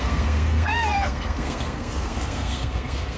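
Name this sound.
cat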